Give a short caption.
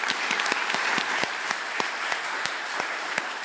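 Audience applauding.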